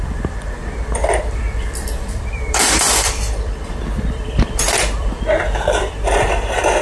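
Stainless steel surgical instruments clinking against a steel instrument tray as they are handled and put down, loudest in two sharp clinks about three seconds in and another near five seconds, with softer handling noise between.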